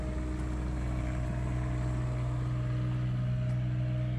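Steady low drone of a running engine, holding one even pitch.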